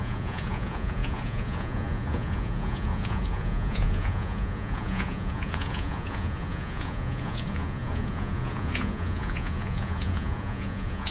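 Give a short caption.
Extra-long latex gloves being handled and rubbed close to the microphone: a soft continuous rustle with scattered sharp crackles and snaps of the rubber.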